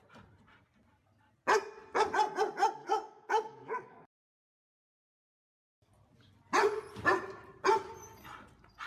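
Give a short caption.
A dog barking in quick runs of repeated barks, all at much the same pitch.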